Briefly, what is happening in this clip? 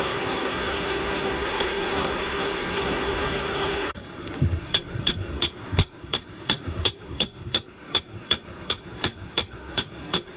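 Steady hum of the air blower on a charcoal forge, with a few clinks of iron and tongs in the coals.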